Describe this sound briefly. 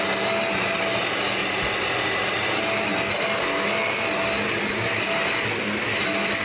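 Corded upright vacuum cleaner running on carpet.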